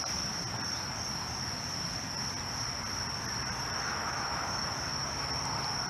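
Crickets calling in a steady, unbroken high-pitched chorus.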